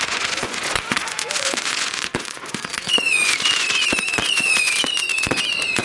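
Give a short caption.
Mass New Year's fireworks: firecrackers and exploding shells banging in rapid, irregular succession.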